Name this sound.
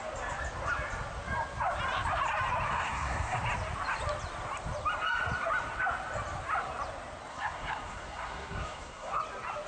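dog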